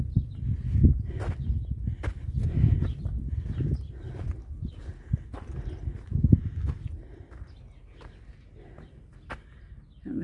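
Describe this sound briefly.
Footsteps crunching along a dusty dirt and stone path.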